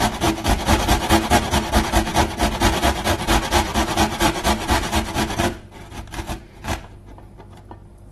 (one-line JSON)
{"title": "Poznan, Mateckiego street, kitchen - carrot grating", "date": "2012-08-26 20:10:00", "description": "grating carrots for a cake", "latitude": "52.46", "longitude": "16.90", "altitude": "97", "timezone": "Europe/Warsaw"}